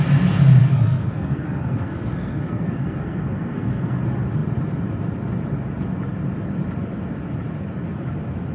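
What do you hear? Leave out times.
Strong gusty wind blowing over the microphone and through the trees.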